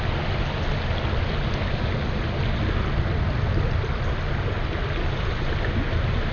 michelau, river sauer
At the river sauer, the sound of the floating water - Coming from the nearby station and reflecting on the water - the sound of a train driving into the station and a french announcement followed by the constant river sound and some birds chirping inside the forest.
Michelau, Fluss Sauer
Am Fluss Sauer, das Geräusch von fließendem Wasser. Vom nahen Bahnhof kommend und im Wasser spiegelnd. Das Geräusch von einem Zug, der in den Bahnhof einfährt und eine neue Durchsage, gefolgt von einem konstanten Flussgeräusch und einigen Vögel, die im Wald zwitschern.
Michelau, rivière Sauer
Sur la rivière Sauer, le bruit de l’eau qui coule – En provenance de la station proche et se répercutant sur l’eau – le bruit d’un train entrant en gare et une annonce en français suivie du bruit continu de la rivière et quelques oiseaux gazouillant dans la forêt.
Project - Klangraum Our - topographic field recordings, sound objects and social ambiences